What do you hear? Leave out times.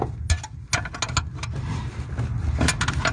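A wrench working loose the brake booster's mounting nuts behind the brake pedal bracket: irregular metallic clicks and scraping.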